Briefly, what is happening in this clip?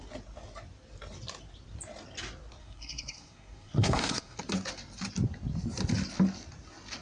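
Kittens tussling and scrabbling on paper leaflets in a cardboard box.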